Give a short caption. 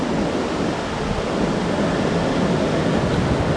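Sea surf breaking on a beach with wind buffeting the microphone.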